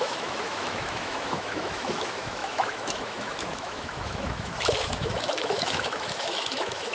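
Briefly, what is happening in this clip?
Creek water rushing over shallow riffles around a kayak, a steady hiss.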